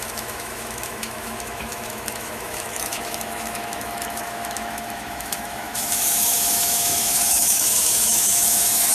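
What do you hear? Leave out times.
Ground beef sizzling in a smoking-hot cast iron skillet as a meatball is smashed flat under a metal spatula.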